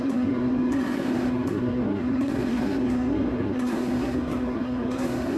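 Cosmetic facial laser machine running with a steady hum, and its handpiece firing in short buzzy crackling bursts about once or twice a second.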